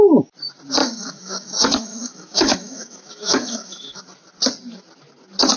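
A hedgehog making a series of short, sharp huffing snorts, about one a second. It is preceded in the first half-second by the tail end of an orangutan's pitched call, which rises and falls.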